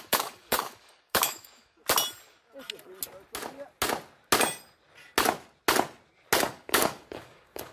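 Semi-automatic pistol shots fired rapidly, about two a second in quick strings with short breaks, some seventeen in all. A few of them are followed by a brief metallic ring from hit steel targets.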